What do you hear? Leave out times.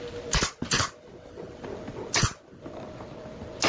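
Pneumatic brad nailer firing shot after shot as it drives brads through a thin bent wooden band into pine basket staves.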